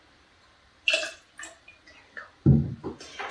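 Liqueur tipped from a measuring jigger into a copper cocktail shaker, a short splash, followed by a few small clicks. Near the end comes a thump as something is set down on the counter, the loudest sound here, and a brief sharp clink.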